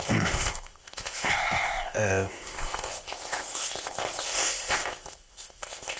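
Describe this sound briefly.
Paper rustling as a letter or envelope is handled.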